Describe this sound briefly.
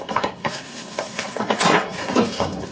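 Quick kitchen clatter while baking: a run of short knocks and clicks from bowls, utensils and eggs.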